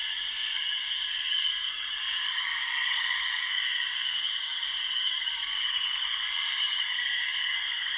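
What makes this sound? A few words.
sound design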